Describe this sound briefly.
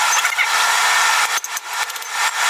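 A steady rushing noise.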